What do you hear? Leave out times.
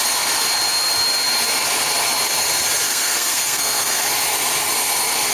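Steady hiss of steam from a standing steam locomotive, with a thin high tone running through it.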